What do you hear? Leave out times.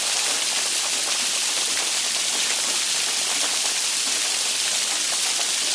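Steady rain: a dense, even hiss of many drops that holds at the same level throughout, brightest in the high range with little low rumble.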